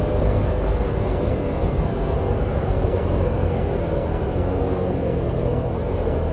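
Motorcycle running at a steady cruising speed, with a low engine hum under a steady rush of wind noise on the microphone.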